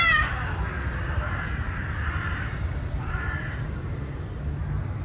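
Animal calls from the tree: the loud end of a long, wavering call in the first half second, then a shorter call about three seconds in, over a steady low background rumble.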